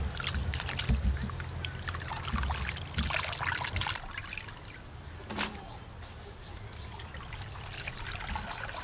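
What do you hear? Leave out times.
Water splashing and sloshing as hands scrub a mass of small raw frogs in a stainless steel bowl, with a steady low hum in the background later on.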